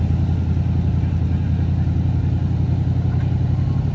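A 1977 Chevrolet 3/4-ton pickup's engine idling steadily with a low, even rumble.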